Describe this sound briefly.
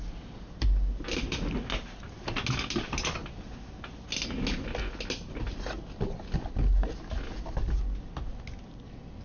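Trading cards being handled: irregular light clicks, taps and rustles as a stack of cards is thumbed through, cards are laid down on the mat and set into a box.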